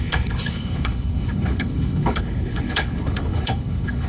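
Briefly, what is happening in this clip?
Hand ratchet and socket turning a bolt out of the Honda CT90's frame.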